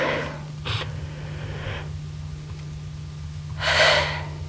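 A man's breathy, stifled laughter: short puffs of breath through a gloved hand over his mouth, the loudest about four seconds in. A steady low hum runs underneath.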